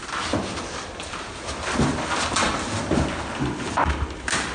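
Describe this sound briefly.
Heating pipe being bent and fixed to foil-faced foam insulation: scraping and rustling from the pipe and foil, broken by sharp clicks of plastic clips and pipe handling, in a small hard-walled space.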